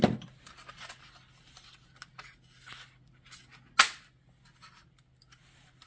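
Plastic instrument-cluster parts being handled and fitted back together. There is a knock a fraction of half a second in, a sharp click about three and a half seconds in, and small clicks and rustling between them, over a faint steady hum.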